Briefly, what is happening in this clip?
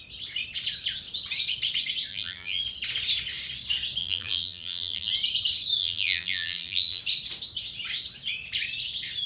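Caged European goldfinches (Siberian and parva types) and a Raza Española canary singing together, a dense, unbroken mix of twittering and warbling phrases.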